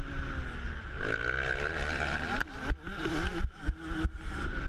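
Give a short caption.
2008 Yamaha YZ125's single-cylinder two-stroke engine revving up and dropping back again and again as it is ridden hard through the gears.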